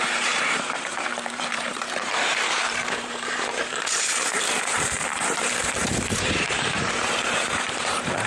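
Ice hockey skates scraping and hissing on outdoor ice, with repeated sharp clacks of sticks hitting the puck and the ice during a pickup game.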